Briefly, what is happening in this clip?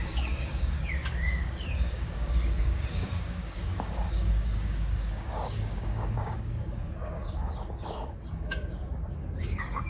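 Farmyard chickens clucking, with short chirping calls in scattered clusters, over a low steady rumble.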